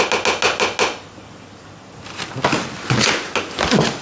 wood bathroom door creaks
recorded with Sony PCM-D50, Tascam DAP1 DAT with AT835 stereo mic, or Zoom H2